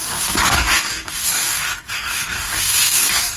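Handling noise: rubbing and scraping with several light knocks.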